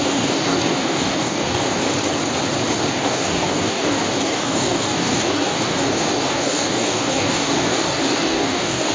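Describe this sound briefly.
Heavy monsoon rain pouring steadily, a dense even hiss that doesn't let up.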